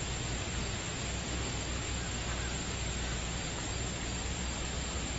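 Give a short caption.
Steady high-pitched chorus of insects such as crickets, unbroken, over a low hum.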